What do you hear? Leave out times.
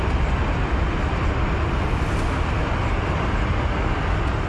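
Loud, steady rush of a flooded mountain river in spate, its muddy torrent churning.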